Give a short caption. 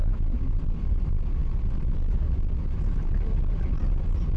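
Loud, steady low rumble of an Airbus A380's four jet engines and airflow, heard inside the passenger cabin.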